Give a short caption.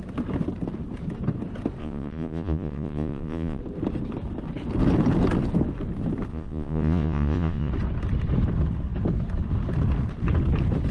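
HECHT 59399 electric ATV riding over rough, rutted dirt: tyres rumbling and the body rattling and knocking over bumps, with wind on the microphone.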